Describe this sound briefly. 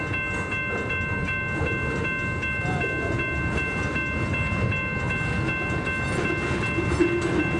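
Railroad crossing bell ringing steadily with evenly repeated strikes while a freight train of tank cars rolls through the crossing.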